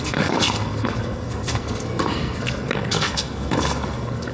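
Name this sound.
tennis racket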